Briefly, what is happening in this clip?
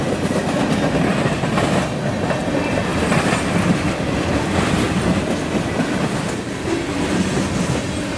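Freight train's covered hoppers and tank cars rolling past close by. The steady noise of the wheels on the rails carries a clickety-clack of wheels over the rail joints.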